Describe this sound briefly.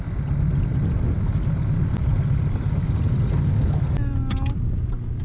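Boat's outboard motor running steadily, a low drone.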